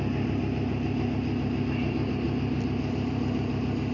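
Steady low machine hum with an even, fast flutter.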